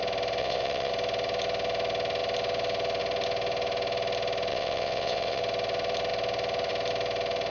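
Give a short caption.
Film projector running.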